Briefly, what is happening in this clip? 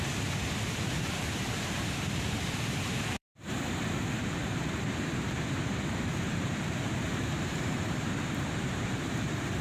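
Steady rushing of river water pouring over a weir's spillway gates and churning downstream, a continuous noise without a beat.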